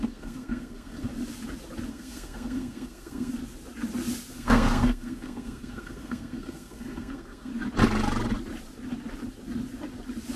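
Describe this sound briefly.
Horses chewing and crunching hay close up.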